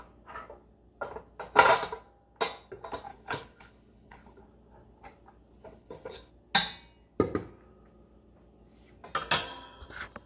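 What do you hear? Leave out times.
Stainless steel bowl of a KitchenAid stand mixer being handled and taken off the mixer, with irregular metal knocks and clanks.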